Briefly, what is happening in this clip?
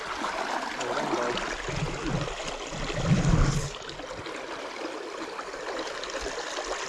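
Shallow river water running steadily.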